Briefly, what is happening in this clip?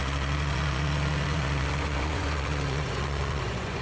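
Zetor 12045 tractor's diesel engine running.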